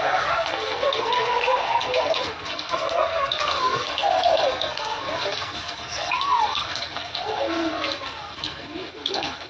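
Radish-leaf pakoras frying in hot refined oil in a kadhai, with a continuous sizzle full of small crackling pops as fresh batter goes in.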